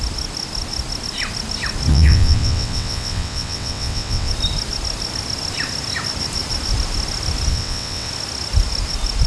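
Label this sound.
insects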